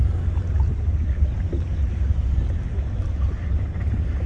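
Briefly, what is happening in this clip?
Wind buffeting the microphone outdoors, a steady, unsteadily flickering low rumble.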